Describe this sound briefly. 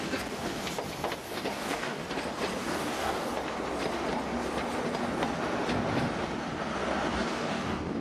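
East Coast InterCity 125 High Speed Train passing.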